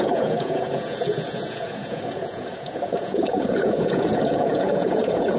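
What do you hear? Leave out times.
Scuba diver breathing through a regulator underwater: a short hiss on each inhale.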